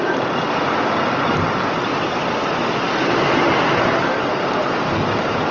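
Steady city street traffic noise, an even rush with no single vehicle standing out.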